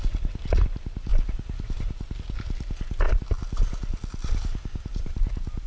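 A rapid, even low thumping, about ten beats a second, with a few sharp crunches on top, the loudest about three seconds in. The crunches fit footsteps on the cooled, glassy crust of pahoehoe lava.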